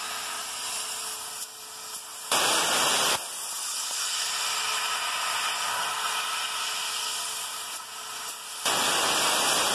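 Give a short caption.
CNC plasma cutter torch cutting small shapes out of a metal sheet.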